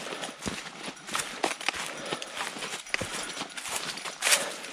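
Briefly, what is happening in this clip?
Footsteps crunching and shuffling through dry fallen leaves, in an irregular walking pace with a steady crackle between steps.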